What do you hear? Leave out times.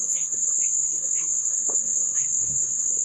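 Chicken balls deep-frying in oil, with faint scattered pops and ticks as they are turned with a spoon, under a steady high-pitched tone.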